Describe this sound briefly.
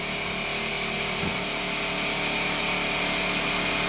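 A machine hum with several fixed tones.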